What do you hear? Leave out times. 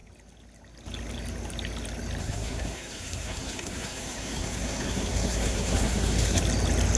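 Water pouring and trickling steadily into a pond.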